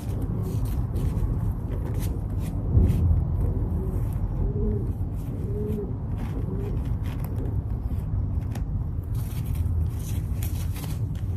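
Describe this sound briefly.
Close handling noise as stretchy fabric strips are wrapped around a pigeon on a paper pad.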